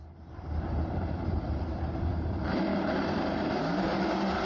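Two no-prep drag race cars launching and running down the strip at full throttle. A low engine rumble builds, then jumps to a loud blare of engines about three seconds in, with one engine's pitch rising shortly after.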